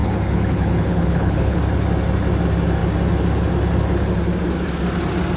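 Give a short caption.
Nissan TD42 4.2-litre straight-six diesel in a 1990 Civilian bus idling steadily.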